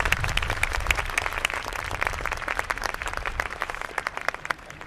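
Crowd applauding. The dense clapping thins into scattered claps and dies away near the end.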